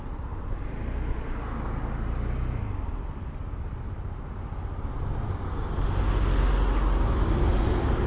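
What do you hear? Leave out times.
Riding noise of a 2021 Honda PCX scooter under way: wind on the helmet-mounted microphone over the scooter's single-cylinder engine, with road traffic.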